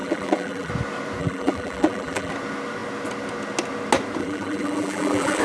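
Small induction-motor fan switched on: a sharp click a little past three and a half seconds in, then the motor spins up with a rising whine and rushing air that grows steadily louder. Light handling clicks come before it.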